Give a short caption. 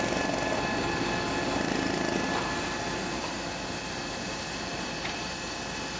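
Double-column CNC machining center milling metal with an indexable-insert face mill.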